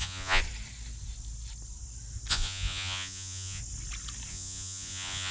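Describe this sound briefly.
Steady high-pitched drone of insects.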